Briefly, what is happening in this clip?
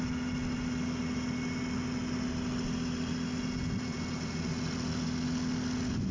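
John Deere tractor engine running steadily while towing a peanut combine.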